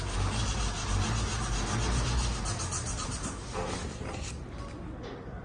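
Steel knife blade clamped in a vise being hand-sanded, a rasping rub in quick back-and-forth strokes that dies away about three and a half seconds in.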